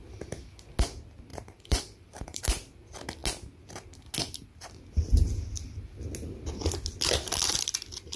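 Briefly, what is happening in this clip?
Clear plastic shrink-wrap being torn and peeled off a hard plastic Mash'ems capsule ball, crinkling in several separate bursts. Between the bursts come a few sharp clicks.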